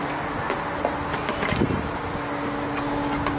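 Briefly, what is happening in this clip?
Scattered light clicks and taps from hands and tools working over a lawn mower's parts.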